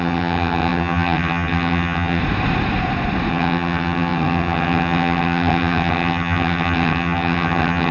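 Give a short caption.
Steady rush of airflow over the microphone of a camera on a paraglider under winch tow, with a faint steady hum running through it.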